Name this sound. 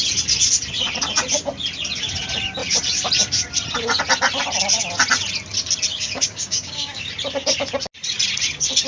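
rooster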